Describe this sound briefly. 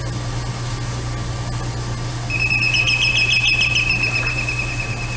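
Whirlpool bathtub pump running with a steady low hum as the jets churn the bath water.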